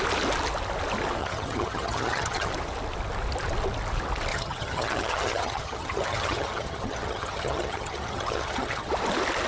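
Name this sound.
water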